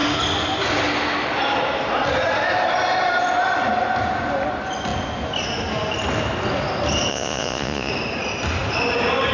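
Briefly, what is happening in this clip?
A basketball being dribbled on a hardwood court in a large gym, with players' and spectators' voices calling out over it.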